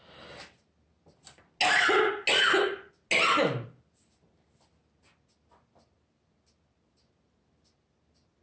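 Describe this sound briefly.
A person coughing.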